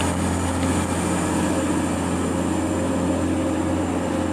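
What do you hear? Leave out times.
Class 185 diesel multiple unit pulling away from the platform. Its underfloor diesel engines run under power with a steady low drone, over a faint high whine that rises slightly in pitch.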